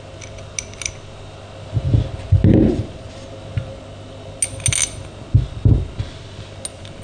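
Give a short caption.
Small metal parts of an antique Peugeot Frères coffee grinder handled and fitted together by hand: scattered light metallic clicks, clinks and scrapes.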